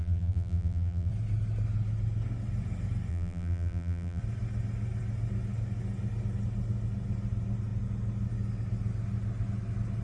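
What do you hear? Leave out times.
Jeep engine idling steadily with a low, even hum. It is heard first from inside the cabin.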